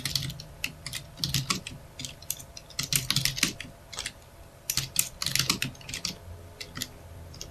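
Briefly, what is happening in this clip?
Computer keyboard being typed on, faint, with quick irregular runs of keystrokes broken by short pauses.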